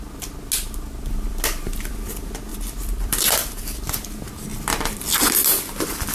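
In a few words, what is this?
plastic wrap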